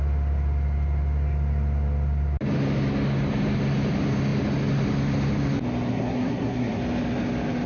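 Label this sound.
airplane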